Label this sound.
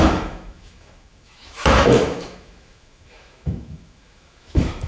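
wood chopping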